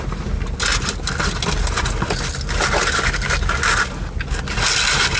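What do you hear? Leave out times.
Fast-food wrapping paper and packaging rustling and crinkling as burgers and fries are handled and eaten, with scattered small taps and clicks.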